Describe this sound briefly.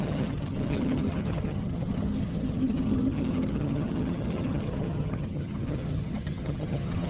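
A steady low engine drone that runs on without a break, its pitch swelling and easing slightly now and then.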